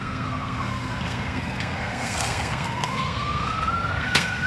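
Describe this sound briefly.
Emergency vehicle siren wailing.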